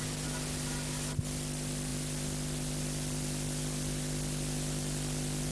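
Steady hiss and electrical hum of a blank recording, with one short faint click nearly one and a half seconds in.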